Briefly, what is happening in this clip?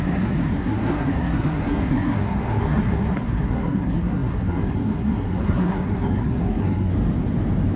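Steady road noise heard inside a moving car at highway speed: engine and tyres running on a wet road.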